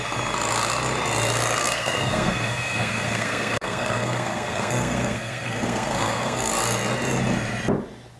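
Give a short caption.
Electric hand mixer running, its twin beaters churning thick batter in a glass bowl.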